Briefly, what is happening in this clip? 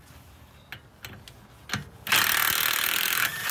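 Corded electric impact wrench hammering on wheel lug nuts in several short bursts, most likely loosening them, with the motor winding down in a falling whine after each burst.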